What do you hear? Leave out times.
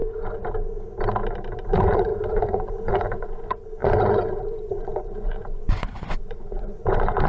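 A bicycle ride recorded through an action camera's waterproof housing.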